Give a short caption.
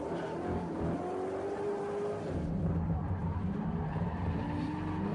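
Drift-car tyres squealing in long, wavering glides over hard-revving engines, heard from inside the chasing car's cabin.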